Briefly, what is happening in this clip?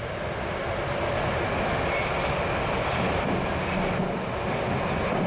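Interior sound of a Moscow metro 81-775/776/777 (Moskva-2020) train car running through the tunnel.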